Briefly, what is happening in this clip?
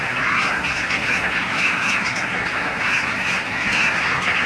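Dense, unbroken chatter of a large flock of common starlings, many short clicks, squeaks and whistles overlapping into one steady din, as the birds gather in a murmuration before roosting.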